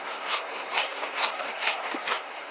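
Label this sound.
scraping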